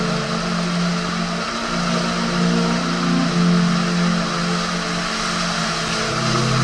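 Water rushing through an enclosed tube waterslide as a rider slides down it, a loud, steady, unbroken rush.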